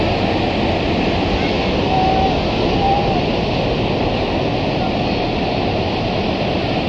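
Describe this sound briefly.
Ocean surf breaking on a sandy beach: a steady, continuous rush of waves.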